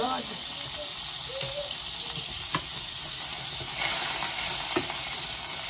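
Butter and cooking oil sizzling in a frying pan, with a steady hiss, as a wooden spatula stirs them and taps the pan a few times.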